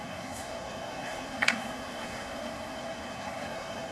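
A steady background hum with two faint even tones. About one and a half seconds in comes a quick double clink: a spoon knocking against a steel mixing bowl as black pepper is shaken over chicken.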